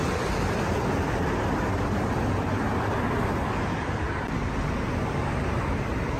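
Steady road traffic noise from a busy street: a continuous wash of passing cars, heaviest in the low end.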